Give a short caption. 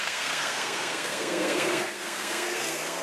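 Mercedes-Benz SLS AMG's V8 revving hard and accelerating away.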